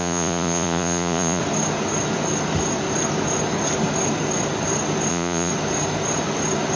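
Insects chirping steadily in the background, a high, evenly pulsing trill that keeps up without a break.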